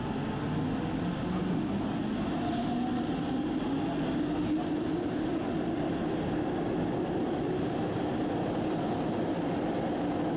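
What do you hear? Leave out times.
MTR M-Train electric multiple unit pulling away and running through a tunnel.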